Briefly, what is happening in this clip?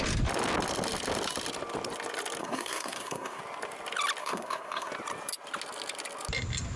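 Hand ratchet clicking in quick runs as a bolt is worked loose, with metal clinks and knocks of the tool on the car's sheet metal.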